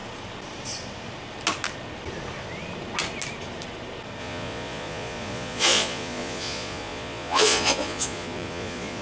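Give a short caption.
Sabre blades cutting through a hanging rope target in a series of quick strikes: a few short sharp cuts, some in close pairs.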